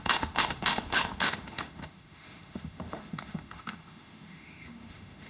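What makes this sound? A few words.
ratchet spanner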